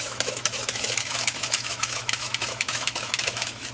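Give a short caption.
Wire whisk beating eggs and milk in a white enamel pot, with the wires rapidly clicking against the pot's sides.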